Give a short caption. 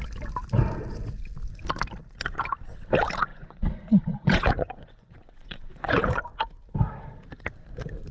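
Water gurgling and sloshing around a diving camera, with irregular bursts of bubbling and splashing as it moves underwater and up through the sea surface.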